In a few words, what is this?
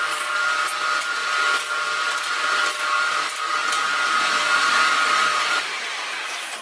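wood lathe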